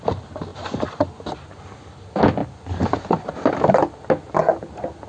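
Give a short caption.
Cardboard box being opened by hand: an irregular string of short rustles, scrapes and knocks as the flaps and packaging are handled.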